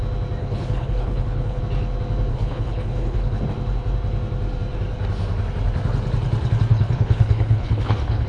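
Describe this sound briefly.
Motorcycle engine idling steadily, a low even pulse.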